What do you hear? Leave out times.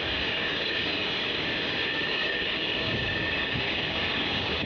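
Container freight train's wagons rolling past steadily.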